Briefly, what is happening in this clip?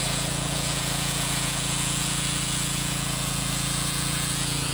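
Ryobi 2900 PSI gas pressure washer's 212 cc engine running under load while the wand sprays water against a cinder-block wall, a steady engine note under the hiss of the spray.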